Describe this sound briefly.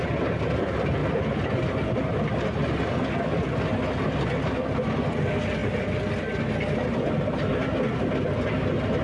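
John Deere 5210 tractor's three-cylinder diesel engine running steadily under load, driving a rotavator that churns through dry soil.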